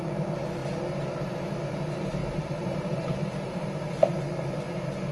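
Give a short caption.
Steady low rumble and hum of a vehicle.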